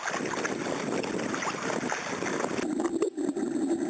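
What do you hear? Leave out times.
Water splashing and wind on the microphone while a kayak is paddled.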